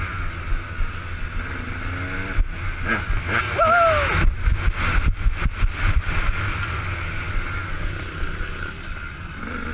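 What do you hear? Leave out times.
KTM 200 EXC two-stroke dirt bike engine being ridden hard, its revs rising and falling over and over as the throttle is opened and shut, heard from a helmet-mounted camera with a constant low rumble of wind and jolts under it.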